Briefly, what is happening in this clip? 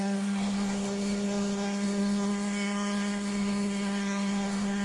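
Electric random orbital sander running steadily, its pad grinding down cured polyester-resin fiberglass putty.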